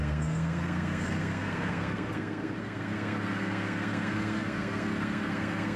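A car's engine and road noise heard from inside the moving car, the engine note holding steady.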